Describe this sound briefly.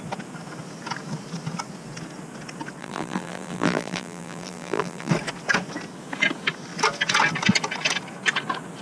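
Gear being unloaded from a car's rear cargo area: scattered clanks, rattles and scrapes, including a metal-tube kayak-trailer frame being handled and pulled out. The clatter comes in short bunches.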